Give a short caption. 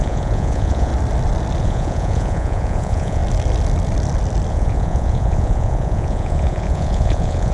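Steady low rumble of wind on the microphone while the DIY camping shower runs, its 12 V bilge pump spraying water from a water-balloon filling adapter onto grass.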